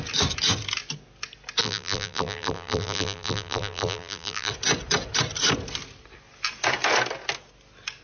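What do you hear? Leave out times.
Utensil scraping soft, crispy frost off the walls and shelf of a freezer, in rapid rasping strokes. There are two long busy runs, with a stretch of slower, separate scrapes between them.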